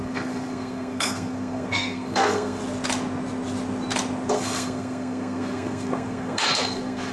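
Metal spoon clinking against a ceramic plate while chunks of brown slab sugar are pushed off it into a stainless steel pot of water: about seven sharp clinks and knocks, some ringing briefly, spread over several seconds. A steady low hum runs under them.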